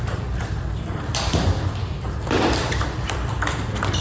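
Table tennis serve and rally: the celluloid ball clicking off the bats and the table in a quick series of sharp ticks, with a harder hit about two and a half seconds in.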